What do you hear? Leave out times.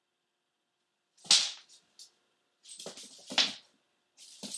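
Maltipoo's claws skittering and scrabbling on a hardwood floor as it pounces and dashes after a laser dot, in four short bursts.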